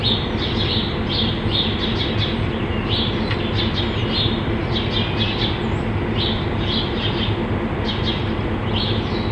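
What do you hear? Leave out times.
EMD G22AR diesel-electric locomotives idling at a standstill: a steady, even low hum. Birds chirp repeatedly over it throughout.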